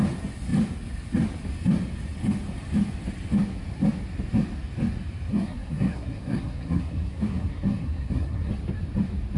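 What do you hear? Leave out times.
Steam locomotive working, its exhaust beats over a steady hiss of steam.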